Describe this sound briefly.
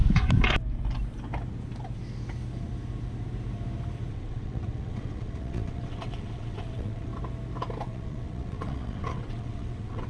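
A steady mechanical hum with a faint wavering tone above it, and scattered light clinks of forks on plates.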